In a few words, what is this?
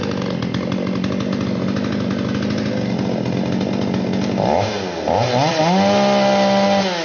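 chainsaw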